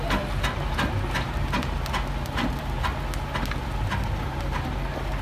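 1924 Frick steam engine running with a steady low hum and sharp rhythmic exhaust beats, about three a second, slowing and fading toward the end.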